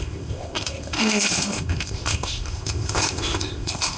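Scattered small clicks and rattles of a plastic baby toy being handled; its battery is dead, so it plays no sound of its own. A woman says a short "hi" about a second in.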